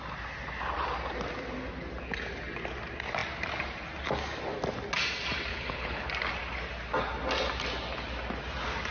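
Hockey stick knocking against the puck and ice, with skate blades scraping the ice, as a young child stickhandles on a rink. Several sharp clacks are spread through it; a louder knock followed by a scraping hiss about five seconds in comes as the child goes down and slides on the ice. A low steady hum sits underneath.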